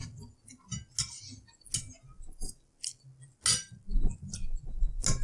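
Forks clicking and clinking against ceramic plates and a drinking glass during a meal, a string of light ticks with a few sharp, loud clinks, the loudest about halfway through and again a second and a half later.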